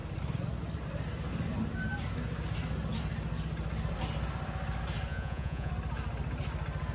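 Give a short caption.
Busy street ambience: many people talking at once over a steady low rumble of road traffic and engines.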